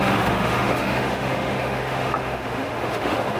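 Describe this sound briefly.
Off-road vehicle's engine pulling steadily at low speed on a rough dirt road.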